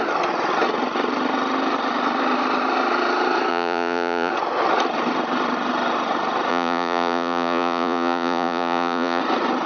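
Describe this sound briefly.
BMW G310R's 313 cc single-cylinder engine and exhaust running under way at low to moderate road speed. The engine note rises and falls several times with throttle changes.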